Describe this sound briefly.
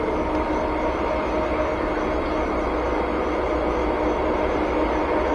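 Norfolk Southern diesel locomotive passing close by.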